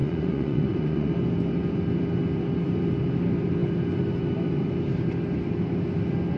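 Cabin noise of a jet airliner on descent: a steady engine drone with a low hum and a few steady higher tones over a constant rush of air.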